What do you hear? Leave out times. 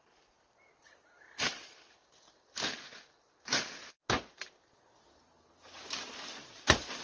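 A machete chopping thin woody saplings and brush: about seven sharp strikes at uneven intervals, with leaves and stems rustling between them.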